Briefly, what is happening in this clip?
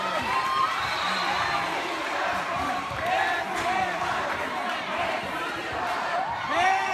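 Spectators cheering and shouting, many of the voices high and childlike, with the sharp thuds of a volleyball being hit now and then.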